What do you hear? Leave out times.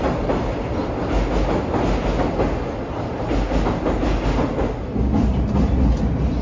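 Steam train running on the rails, with a steady rumble and wheel clatter.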